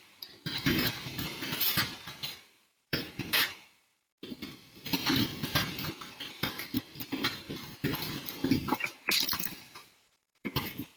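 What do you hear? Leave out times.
Computer keyboard typing in uneven spurts.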